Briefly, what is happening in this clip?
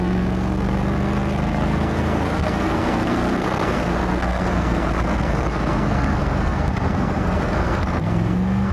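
The Corvair's swapped-in 283 cu in Chevrolet small-block V8 running while the car is driven.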